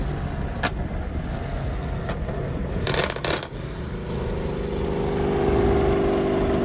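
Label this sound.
car exhaust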